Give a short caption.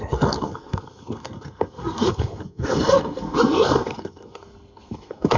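A clear plastic zip pouch being handled and rummaged through: the plastic crinkles, the zipper rasps and the things inside scrape together.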